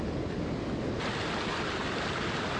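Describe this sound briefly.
Steady rushing of ocean surf mixed with wind buffeting the microphone at the water's edge. The tone shifts abruptly a few times.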